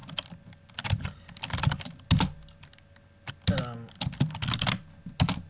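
Computer keyboard being typed on: irregular keystrokes in small clusters, with pauses between them, the sharpest strike about two seconds in, as a shell command is entered.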